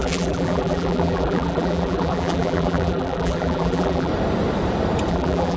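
Steady hum of a car idling, heard from inside the cabin, with a few faint clicks of a plastic fork against a foam cup.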